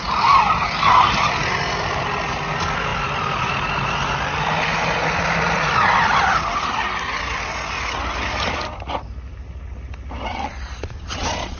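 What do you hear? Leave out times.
Fayee FY004A RC 6x6 toy truck's geared electric motor whining while its tyres churn and splash through muddy water.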